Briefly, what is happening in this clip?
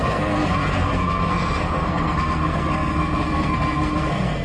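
A personal watercraft (jet ski) engine starting and running out of the water on its trailer.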